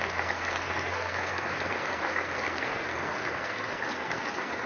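A large crowd applauding, steady dense clapping that holds at an even level throughout.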